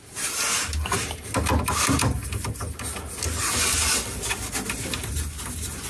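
Rubbing and scraping with a few sharper clicks around two seconds in, as a small hand driver engages and turns the screws that hold the print head of a Bambu Lab X1C 3D printer.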